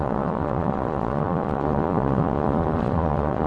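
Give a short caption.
Steady low road, tyre and engine noise inside the cabin of a 2016 Mitsubishi Shogun 3.2 diesel on the move.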